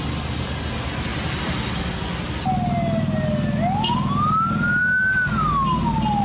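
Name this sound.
diesel engine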